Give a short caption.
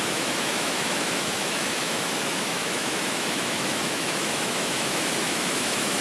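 Steady wind ambience: an even rushing hiss that holds at one level, with no gusts or bird calls.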